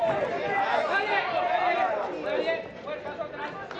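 Several voices talking over one another, chatter from people in the hall, easing off in the last second or so.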